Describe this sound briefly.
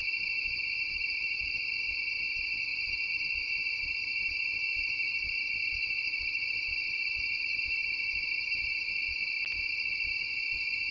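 Steady, high-pitched chorus of night insects such as crickets, holding the same pitch throughout with no pauses.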